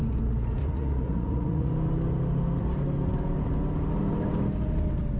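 Stage-2-tuned 2013 Audi TT RS's turbocharged five-cylinder engine, heard from inside the cabin, its note falling as the car slows from about 130 to under 90 km/h, with a brief rise and fall about halfway through.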